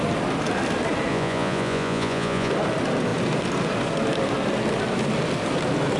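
Steady rushing background noise of a large exhibition hall, with scattered faint clicks.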